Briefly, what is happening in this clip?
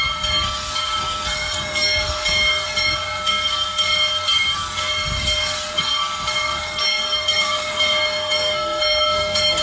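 Union Pacific Big Boy 4014, a 4-8-8-4 articulated steam locomotive, sounds its chime steam whistle as one long held chord for most of the first two thirds, over the pulsing beat of the engine working.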